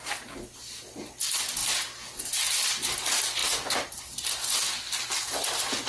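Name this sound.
book pages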